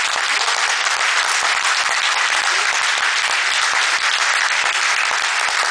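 A large audience applauding: dense, steady clapping from many people.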